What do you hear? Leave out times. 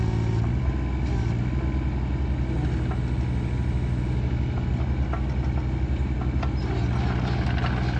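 Takeuchi TB216 mini excavator's diesel engine running steadily as the machine travels on its rubber tracks.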